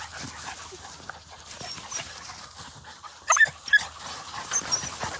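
A beagle puppy gives two short, high-pitched yelps about half a second apart, a little past halfway through, over faint rustling of paws in grass.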